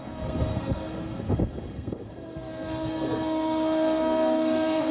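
Freight wagons rattle and clack over the rail joints. About two seconds in, the horn of the approaching electric locomotive of the Mahanagri Express starts in one long steady blast that grows louder.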